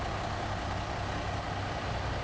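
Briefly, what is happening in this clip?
Engine of a 1969 Lima 700T truck crane running steadily with a low hum.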